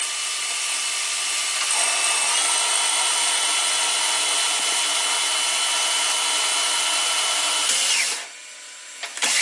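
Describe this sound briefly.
Metal lathe running, its carbide turning tool cutting the outside of a spinning metal bar: steady machine whine with a hiss of cutting.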